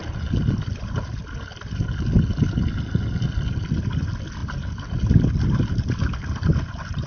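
Wind gusting across the microphone, with a cloth flag flapping in it, swelling and dropping in uneven gusts over a faint steady hiss. It cuts off abruptly near the end.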